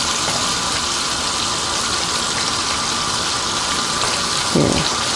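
Flour-coated chicken pieces deep-frying in hot oil on a high flame, a steady sizzle, with a brief scrape of a spatula in the pan about four and a half seconds in.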